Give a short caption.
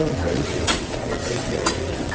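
Food sizzling on a hibachi (teppanyaki) griddle, with metal spatulas scraping and tapping on the hot steel plate. Scattered sharp clicks run through it.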